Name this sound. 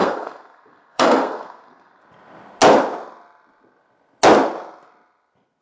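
shotgun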